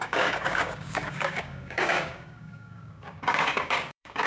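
Hot Wheels blister-pack cards, plastic bubbles on cardboard backs, clattering and rustling as they are handled and shuffled. The sound comes as several quick clusters of sharp clicks.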